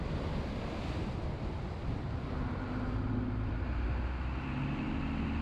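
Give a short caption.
A fishing boat's engine runs steadily under the rush of surf and foaming water against the hull, with wind buffeting the microphone.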